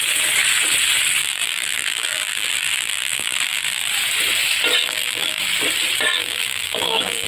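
Chopped vegetables and spice paste sizzling steadily in a hot oiled wok while being stir-fried with a metal spatula. Several spatula strokes scrape and clink against the wok in the last few seconds.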